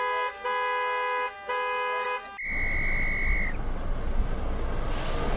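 A car horn sounds three long blasts of about a second each, followed by a loud rushing noise with a brief high tone at its start. The rushing noise cuts off suddenly near the end.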